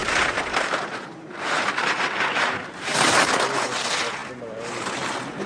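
Alpine ski edges carving and scraping on hard-packed snow, a hissing rasp that swells with each turn, four turns about a second and a half apart.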